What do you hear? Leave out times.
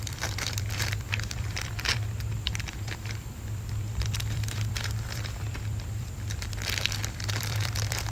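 Clear plastic blind-bag packaging crinkling and rustling as it is handled and opened, in irregular bursts of crackle.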